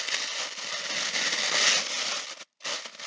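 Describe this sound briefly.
Tissue paper rustling and crinkling as hands pull it open to unwrap a gift.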